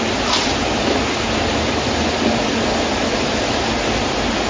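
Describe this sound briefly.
Heavy rain pouring steadily, an even, constant hiss, with two short clicks.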